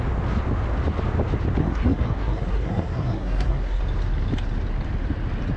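Wind buffeting the microphone: a steady, heavy low rumble with faint scattered ticks.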